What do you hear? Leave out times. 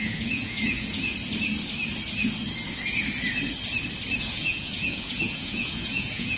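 Steady high-pitched drone of insects, with a few short bird calls now and then.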